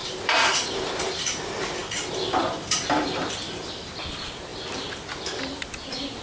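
Goldendoodle puppies playing on a tiled floor: scattered light clicks and knocks, with one sharp clatter about half a second in and a couple more around two and a half seconds in.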